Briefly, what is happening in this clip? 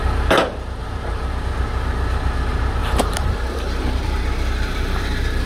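Steady low rumble of an idling vehicle engine.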